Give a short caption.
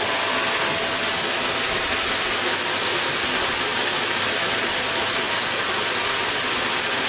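Vacuum cleaner running steadily and loudly, an even rushing noise with a faint whine that comes and goes.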